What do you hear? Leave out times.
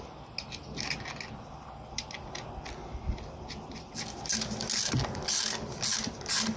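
Steel gears and the cover plate of a chain hoist's gearbox being fitted by hand: scattered sharp metal clicks and clinks.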